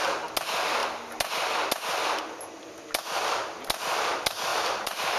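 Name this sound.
pistol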